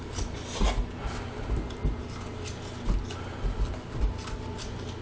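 A dog jumping and snapping at soap bubbles: irregular clicks and soft thumps.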